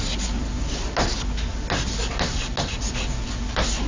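Chalk writing on a chalkboard: several sharp taps of the chalk hitting the board, a second or less apart, with light scratching between the strokes.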